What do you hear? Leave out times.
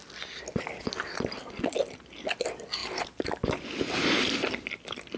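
Mouth sounds of a man biting and chewing cheese pizza.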